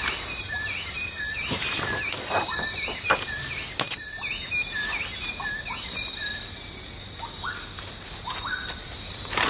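Tropical forest ambience: a dense, steady chorus of insects, with many short chirping calls from small animals scattered over it and a click about three and a half seconds in.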